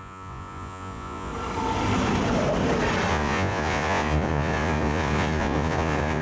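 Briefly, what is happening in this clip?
High-speed Jan Shatabdi Express behind a WAP-7 electric locomotive, passing close on the next track.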